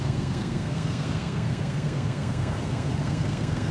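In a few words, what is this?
traffic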